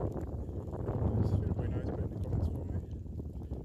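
Wind buffeting the microphone: a steady low rumble with little high sound in it, under a few faint handling clicks.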